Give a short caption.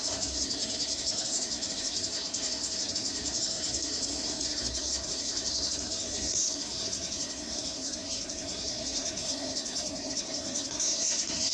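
Steady electrical hum of an aquarium's submersible pump.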